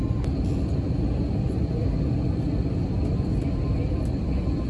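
Steady, loud rumble of an airliner's jet engines and rushing air, heard from inside the passenger cabin in flight.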